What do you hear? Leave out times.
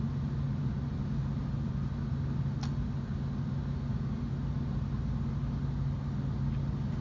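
A steady, loud low hum, with a few faint clicks.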